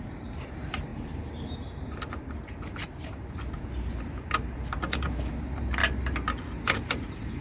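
Irregular sharp metallic clicks and taps of a hand socket wrench being fitted to and worked on a car battery's positive terminal clamp nut, about nine clicks spread out, a couple in quick pairs.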